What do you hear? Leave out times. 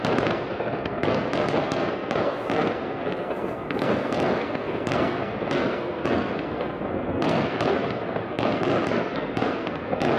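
Dense, unbroken barrage of fireworks and firecrackers going off across a city, the bangs overlapping one another without a pause.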